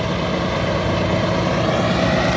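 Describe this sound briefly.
Diesel locomotive air horn sounding a chord: a short toot.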